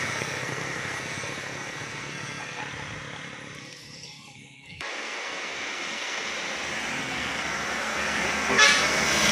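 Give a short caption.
Heavily loaded diesel trucks labouring up a steep climb, one after another, their engines swelling as each passes.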